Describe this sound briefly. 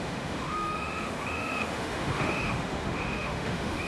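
Sea surf: a steady rush of waves.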